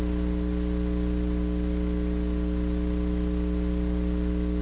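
Steady electrical mains hum on dead air, a low buzz holding several even tones without change.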